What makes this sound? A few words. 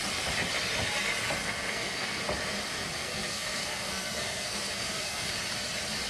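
steam locomotive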